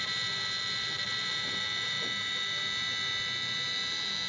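Escort Passport 8500 radar detector sounding its alert as one steady, unbroken, high-pitched whistle: it is warning of police radar.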